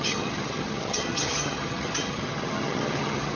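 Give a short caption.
A metal spatula clinks and scrapes against small iron karahi pans as curry is stirred.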